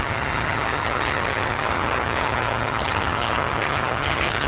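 Boeing 777F's twin GE90 turbofan engines running at taxi power: a steady jet rumble and hiss.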